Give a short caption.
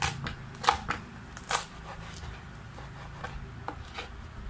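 Kitchen knife chopping pechay stalks on a wooden cutting board: a series of sharp, irregular knocks.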